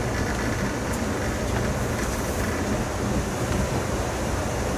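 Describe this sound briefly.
Steady rumble and hiss of an Amtrak passenger train running at speed, heard from inside the car as its wheels roll along the rails.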